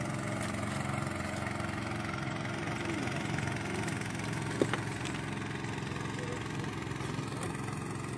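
An engine running steadily with an even hum, with a single sharp click about five seconds in.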